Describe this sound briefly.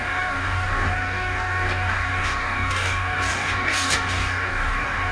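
Steady electrical hum and hiss with a couple of faint steady tones.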